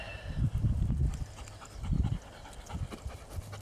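German shepherd panting close to the microphone, with strong wind buffeting the microphone.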